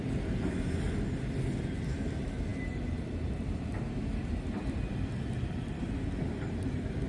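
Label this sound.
freight train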